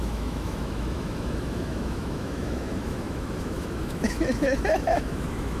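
Ocean surf and wind buffeting the microphone: a steady rushing noise with a low rumble. About three and a half seconds in, a person gives a few short shouts.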